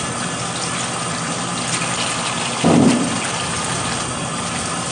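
Kitchen tap running steadily onto hands and a sink full of small green citrus fruits as they are washed, with one short low thump about three seconds in.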